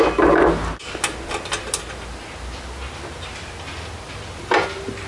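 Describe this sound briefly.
Sheet-metal cover of a hot-tub GFCI disconnect box being fitted and its bottom screw put in.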